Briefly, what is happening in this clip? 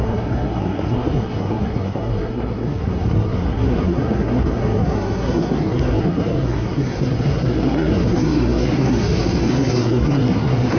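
Haruka limited express electric train pulling out and passing close by, the rumble of its wheels growing louder as it gathers speed, with faint motor whines rising in pitch and wheel clacks over the rail joints.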